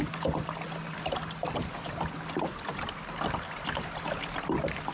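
River water lapping and slapping against a kayak hull close to the microphone: irregular short splashes and knocks, the loudest just after the start and again near the end, over a steady water hiss.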